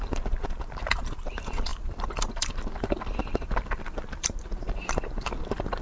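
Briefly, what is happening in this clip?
Close-miked chewing and biting: a rapid, steady run of sharp wet clicks and smacks from a mouth working on food.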